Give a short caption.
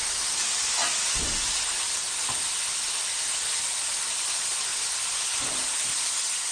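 Marinated pork pieces sizzling steadily in a hot oiled cast iron skillet as they are laid in and moved with metal tongs, with a few short clinks of the tongs against the pan. The sear is the sign the pan is hot enough.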